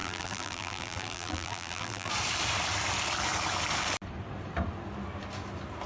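Chicken in a thick masala gravy sizzling and bubbling hard in a frying pan, a steady crackling hiss. It cuts off abruptly about three and a half seconds in, leaving a much quieter stretch with a light knock.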